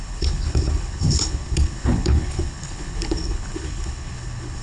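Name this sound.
glue bottle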